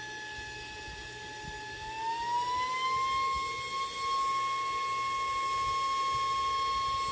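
Saker mini cordless vacuum's brushless motor running in blower mode, a steady high whine that rises in pitch about two seconds in and holds there. Near the end it drops quickly in pitch as the motor winds down.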